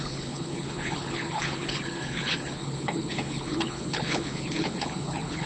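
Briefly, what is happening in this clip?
Chickens clucking in the background, with scattered light clicks and taps throughout.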